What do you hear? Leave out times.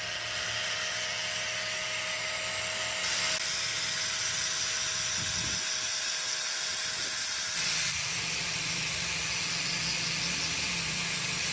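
A small power tool running steadily with a high whine and a dense hiss, of the kind used to buff or grind rubber during a tire patch.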